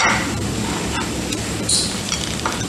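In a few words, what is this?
plate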